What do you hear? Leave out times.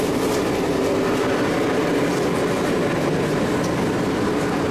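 Cercanías Madrid electric commuter train running, heard from inside the carriage: a steady rumble of wheels on rail with motor hum.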